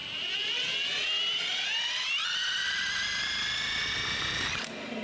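A cordless Milwaukee power tool spins the rotor shaft of a Kia e-Niro electric drive motor. Its whine climbs in pitch for about two and a half seconds, holds steady, then stops abruptly about four and a half seconds in. The rotor is being spun by hand tool to check it for noise, and some noise is heard.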